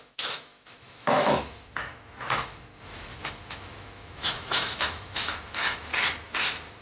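Hands working a PVC drain fitting into the drain hole of a shower floor: a knock about a second in, then a run of short rubbing and scraping strokes against the grit of the mortar bed.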